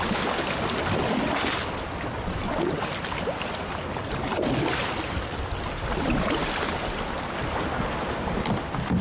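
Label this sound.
kayak paddle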